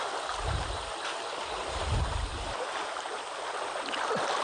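Steady rushing of a flowing jungle river, with two soft low bumps a little under a second and about two seconds in.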